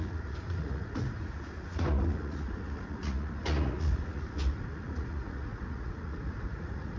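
Steady hum of a spray booth's ventilation, broken by a few dull knocks: a loud one about one and a half seconds in and a quicker group of three or four a couple of seconds later.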